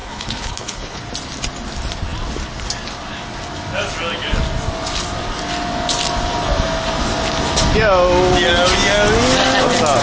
armory square, people talking on street
empire brewery, street talk, tdms11green
31 January 2011, 14:06